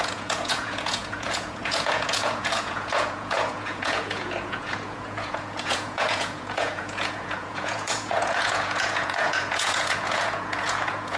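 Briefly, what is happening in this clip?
Precision screwdriver working screws out of a plastic clockwork toy tractor's housing.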